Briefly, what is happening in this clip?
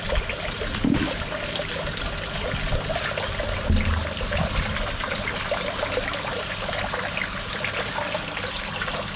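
Water trickling steadily from the aquaponics pipes into the fish pond.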